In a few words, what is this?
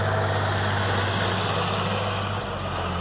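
tractor engine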